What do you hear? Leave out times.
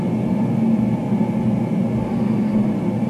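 Steady low hum with a hiss over it, unchanging and with no distinct events: background room tone picked up by the narrator's microphone.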